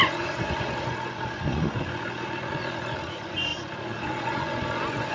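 Motor vehicle engine running steadily while moving along a road, with a brief high-pitched sound just after the start.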